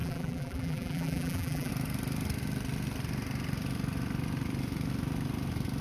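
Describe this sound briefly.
1998 Yamaha R6 race bike's 600 cc inline-four engine idling steadily through an aftermarket Power Tech end can, with no revving.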